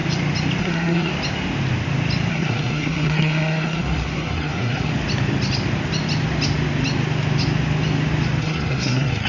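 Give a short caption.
A motor running steadily with a low droning hum, with faint high chirps and ticks scattered over it.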